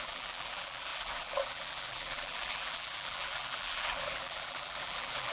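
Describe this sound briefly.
Diced carrot and leek sizzling as they fry in a stainless steel sauté pan while being stirred with a silicone spatula.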